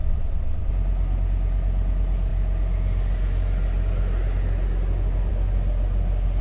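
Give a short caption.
Semi-truck engine and road noise heard inside the cab while driving, a steady low drone.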